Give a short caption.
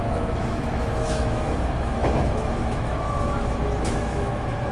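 Hankyu 8300 series electric train heard from inside the car: steady running rumble over the rails with the air conditioning running.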